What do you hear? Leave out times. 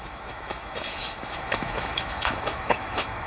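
A person chewing an orange slice close to a clip-on microphone.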